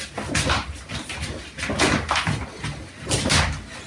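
A handful of short swishes and rustles as a resistance band tied to a door is pulled hard and let back, with bare feet shifting on a wooden floor.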